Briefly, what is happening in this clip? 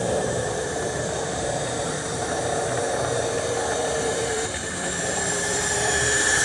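HO-scale brass Bowser 4-8-2 Mountain model locomotive running on track, its electric motor and gears giving a steady whine with a hiss on top. The whine grows louder as it passes close by.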